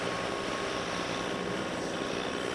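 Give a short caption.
Metal lathe taking a facing cut across a rough steel blank: the motor and drive run steadily under the tool cutting the spinning face.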